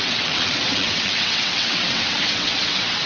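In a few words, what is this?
rain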